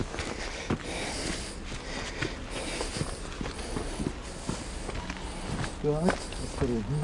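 Footsteps on a rubble-strewn path of gravel and broken concrete, irregular steps, with a short quiet voice briefly about two-thirds of the way in.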